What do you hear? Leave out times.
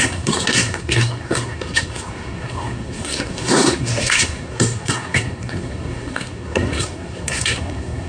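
Fork and knife clinking and scraping on a stainless steel plate in many irregular strokes, with close-up chewing of the food between them.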